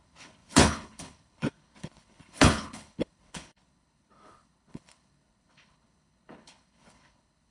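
Two heavy slam-ball slams onto a brick floor, about two seconds apart, each a loud thud followed by a smaller knock; a few faint knocks follow near the end.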